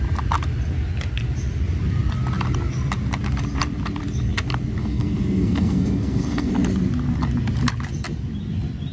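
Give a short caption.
Cardboard box being opened and plastic toy plane parts handled.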